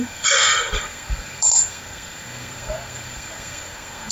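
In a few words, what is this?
computer mouse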